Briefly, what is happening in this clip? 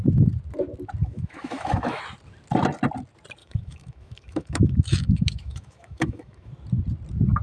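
Water slapping and gurgling against the hull of a small drifting boat in uneven low surges, with a few brief hissing splashes and light clicks.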